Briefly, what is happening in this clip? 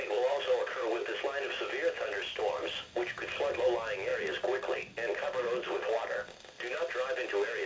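A voice reading a National Weather Service weather radio broadcast, heard through a small radio speaker with a thin, narrow sound.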